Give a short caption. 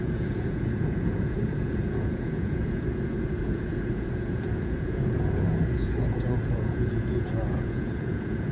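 Car interior noise while driving slowly: a steady low rumble of engine and tyres, with a steady higher hum over it.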